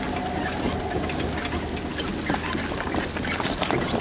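Pickup truck engine idling, with dense rattling and clattering from the truck and its cargo trailer.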